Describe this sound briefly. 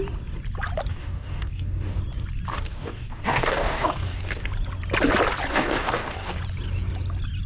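Sea water lapping and splashing close by.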